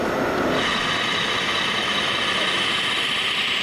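Small electric motor of a 1/14-scale RC construction model running under load. About a second in it changes abruptly to a steady high whine.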